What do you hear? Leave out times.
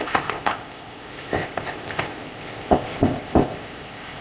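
Seafood sizzling in a skillet while a spoon knocks and scrapes against the pan in short clusters as it is stirred.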